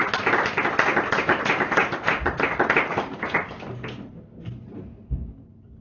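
A small audience applauding, the clapping thinning and dying away about four seconds in.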